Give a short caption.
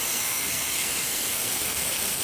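Pneumatic air ratchet running against the exhaust manifold bolts on an LS V8's cylinder head, with a steady hiss of exhaust air.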